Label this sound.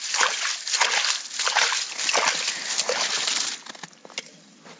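water sloshing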